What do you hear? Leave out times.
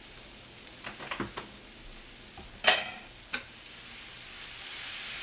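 Sliced radish and onion sizzling in a frying pan as they are stirred and tossed with a wooden spatula, with scattered sharp knocks of the spatula against the pan.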